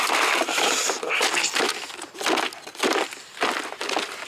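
A rapid run of sharp cracks and crashing, splintering impacts, about a dozen in all, thinning out toward the end.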